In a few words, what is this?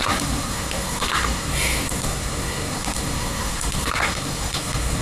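keyboard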